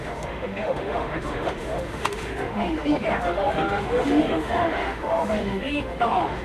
Sinsing, Kaohsiung - Take the MRT
苓雅區 (Lingya), 高雄市 (Kaohsiung City), 中華民國, 1 February 2012, 12:20